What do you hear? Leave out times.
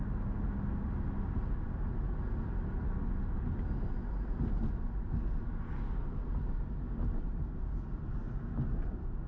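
1997 Pontiac Firebird driving under way, its engine running steadily with road and wind noise, on a freshly rebuilt transmission that is slow to shift up into third gear.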